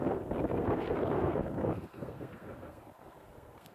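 Wind buffeting the microphone in gusts, loud for about two seconds and then easing off abruptly.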